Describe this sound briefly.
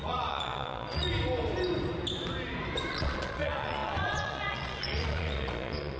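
Rubber dodgeballs bouncing and thudding on a hardwood gym floor, with players shouting and chattering throughout, all echoing in a large gymnasium.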